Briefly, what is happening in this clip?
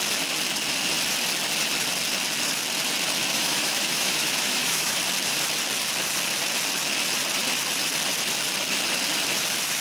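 Steady rush of wind and road noise picked up by a camera mounted on a road bike's handlebars while riding at speed.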